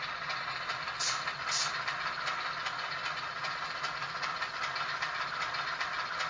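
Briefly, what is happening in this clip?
Recorded diesel switcher engine sound played by an ESU LokSound V5 Nano decoder through a tiny 8x12 mm sugar cube speaker in an N scale VO-1000 model, running steadily.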